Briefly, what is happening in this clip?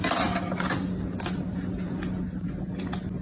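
Irregular sharp plastic clicks and knocks, eight or so, from the open printer being handled, over a steady low hum.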